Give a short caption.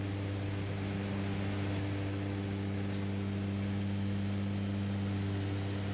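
Propeller-driven light aircraft running steadily in cruise, heard from inside the cockpit: a constant deep engine hum over a rushing hiss, wavering slightly a few times.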